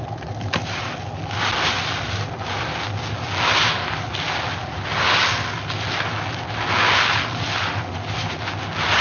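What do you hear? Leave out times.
Soapy sponges, a green smiley-face scrub sponge and round yellow sponges, squeezed in gloved hands over a bucket of sudsy water.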